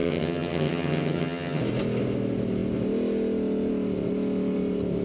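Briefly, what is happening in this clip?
Street stock race car engine heard from inside the cockpit at race speed. Its pitch climbs under throttle and falls back each time the throttle is lifted, over and over.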